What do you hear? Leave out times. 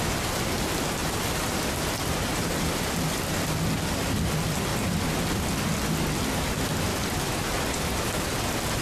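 Steady heavy rain hissing, mixed with the rush of a waterfall. Low rumbles of distant thunder roll in several times.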